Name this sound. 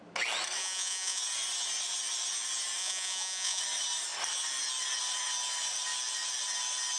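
angle grinder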